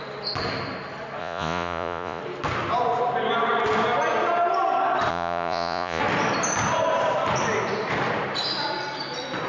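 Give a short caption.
Basketballs bouncing on an indoor gym floor during play, with short high squeaks and players' indistinct voices, all echoing in a large hall.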